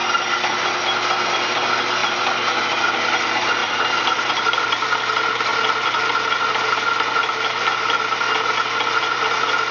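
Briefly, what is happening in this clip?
Mid-to-late-1800s Morse lathe running steadily under power feed, its steel-cutting tool turning a poplar blank down to a 5/8-inch dowel. The machine's constant running noise carries a steady tone throughout, with no breaks.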